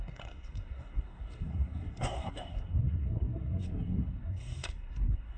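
Low, uneven wind rumble on the microphone, with a few short knocks and rustles as the phone camera is handled against tripod-mounted binoculars.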